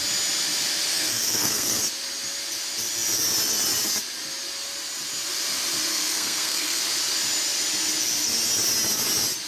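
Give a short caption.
Electric angle grinder's disc cutting and grinding a metal exhaust pipe in repeated passes, louder each time the disc bites into the steel. Between passes the motor runs free with a steady whine, which sags when the disc is pressed in and rises again on release.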